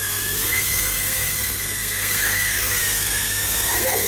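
Micro FPV quadcopter's tiny motors whining high and steady, the pitch wavering and dipping briefly a couple of times as the throttle changes.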